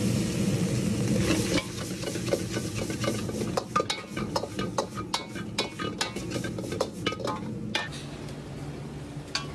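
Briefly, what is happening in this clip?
Fried rice sizzling in a wok over a steady low-humming wok burner, with a metal ladle repeatedly scraping and knocking against the wok.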